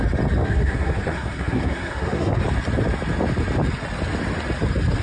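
Toyota LandCruiser Troop Carrier driving slowly, heard from inside the cabin: a steady low engine and road rumble with frequent small knocks and rattles, and wind on the microphone.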